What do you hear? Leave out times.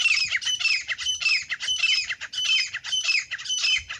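A pair of grey francolins (grey partridge, teetar) calling.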